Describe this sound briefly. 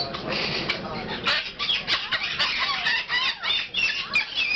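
Caged parrots and cockatoos squawking and chattering, with short harsh calls coming one after another.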